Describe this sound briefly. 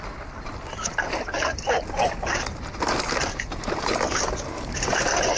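Riding noise from an e-bike on a rough dirt trail: wind rushing over the microphone with the crunch and rattle of tyres over bumps.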